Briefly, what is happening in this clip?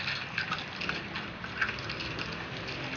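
Close-up mouth sounds of candy being sucked from small plastic slush-style cups: wet slurping with many small clicks and smacks.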